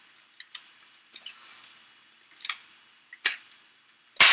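Scattered plastic clicks from a Pampered Chef Batter Mix & Pour container as its plunger-dispenser is worked to the third dispensing level, with a much louder snap near the end.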